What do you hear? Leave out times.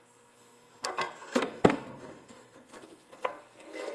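Screwdriver backing sheet-metal screws out of a gas furnace's damper assembly.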